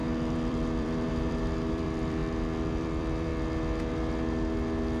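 Steady cabin drone of an Airbus A320-232 in flight, heard from a forward window seat: the rush of air and the hum of its IAE V2500 turbofans as several steady tones, unchanging throughout.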